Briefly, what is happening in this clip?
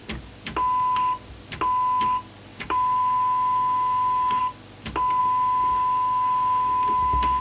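Eurosonic ES40CB CB radio receiver playing the signal generator's steady test tone over hiss through an extension speaker.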